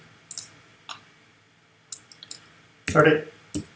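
Computer mouse clicks: a few single clicks, then a quick run of several clicks about halfway through and another sharp click near the end.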